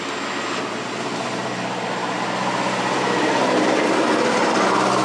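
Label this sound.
vehicle engine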